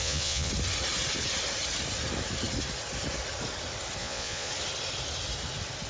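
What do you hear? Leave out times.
NSWGR AD60-class Beyer-Garratt steam locomotive 6029 and its carriages moving away: a rumble and hiss that fades steadily as the train recedes.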